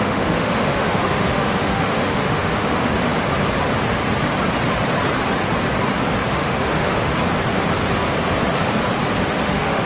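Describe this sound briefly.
Fast-flowing river rushing through whitewater rapids, a steady, unbroken noise.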